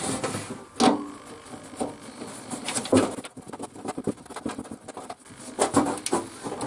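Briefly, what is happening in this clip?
Plasma cutter cables and connectors being handled: the rubber-sheathed earth-clamp cable plug with its brass pin and the metal earth clamp rubbing and clicking as they are worked with the hands and pushed toward the machine's front-panel sockets. The sound comes in irregular bursts of rustling with sharp clicks, separated by short quiet gaps.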